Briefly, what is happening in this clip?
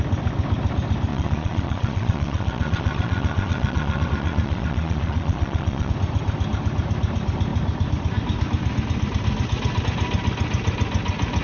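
Long-tail boat engine running steadily under way.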